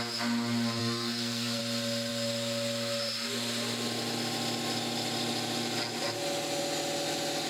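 CNC milling machine spindle running with an end mill cutting 40X alloy steel: a steady whine of several tones over a rough cutting noise. The tone shifts about halfway through as the cut changes.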